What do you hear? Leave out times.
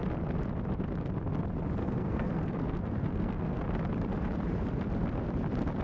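Steady low rumble of a Peugeot car on the move, engine and tyre noise mixed with wind buffeting the microphone.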